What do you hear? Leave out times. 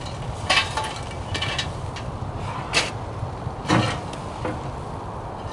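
Irregular clinks and knocks of cookware and utensils being handled during cooking, several with a brief metallic ring.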